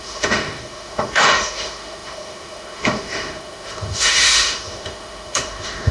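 Scattered sharp clicks and knocks from hands working at a Bio-Tek Synergy HT microplate reader, the loudest about a second in, with a soft rustle a little past the middle; a click near the end as the instrument's rocker power switch is pressed on.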